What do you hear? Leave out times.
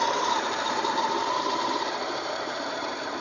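Kyosho Blizzard SR radio-controlled snowcat's electric motor and gearbox whining steadily as it drives on its tracks, plowing snow, growing louder as it approaches.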